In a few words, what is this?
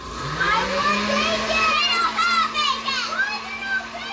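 blender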